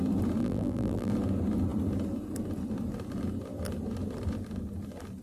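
Car road and tyre noise heard inside the cabin from the rear seat, growing quieter as the car slows under braking, with a few faint clicks. This is a brake test after the rear brake shoes and drums were cleaned and adjusted to cure a knocking noise when braking.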